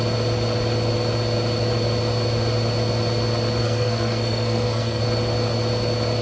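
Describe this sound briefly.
Vacuum cleaner running steadily: a low motor hum with a high whine on top.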